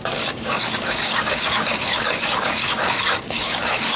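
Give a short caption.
Metal spoon stirring and scraping in a stainless steel pan of foaming brown butter, in uneven strokes with short pauses. Under it is a soft sizzle from butter whose water has cooked off and which is now browning.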